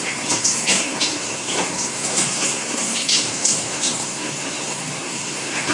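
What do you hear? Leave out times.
Pages of a picture book being turned and handled.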